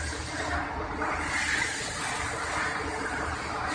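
CNC router machine still running during shutdown: a steady hiss with a low hum underneath.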